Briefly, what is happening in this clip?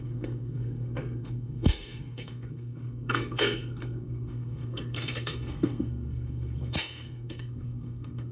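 Torque wrench being pulled on cylinder head bolts: quick ratcheting strokes.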